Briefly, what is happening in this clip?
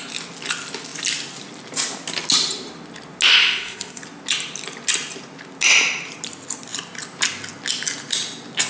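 Close-miked chewing and biting of crispy fried chicken wings.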